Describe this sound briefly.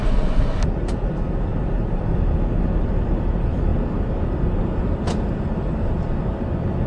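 Tractor engine running steadily as heard inside the cab on the road.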